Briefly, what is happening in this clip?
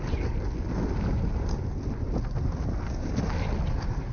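Wind buffeting the microphone of a pole-held camera moving with a skater, mixed with the rumble of 110 mm inline skate wheels rolling over asphalt; a loud, steady noise throughout.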